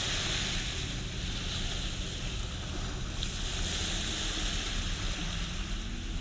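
Small ocean waves breaking and washing up onto a sandy beach, the hiss of the surf swelling and fading every few seconds, over a low steady hum.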